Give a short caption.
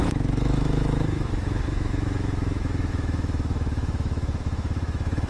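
2023 RPS Hawk-X 250 dual-sport motorcycle's single-cylinder engine running under way, heard from the rider's seat.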